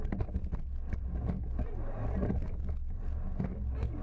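Racing rowing boat under way: a steady low rumble of wind and water on the boat-mounted camera's microphone, with repeated sharp clicks and knocks of the oars working in their oarlocks.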